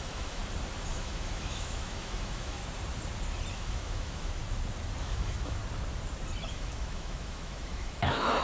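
Steady outdoor background noise with a low rumble. About eight seconds in comes a brief, loud cluster of knocks and scuffs.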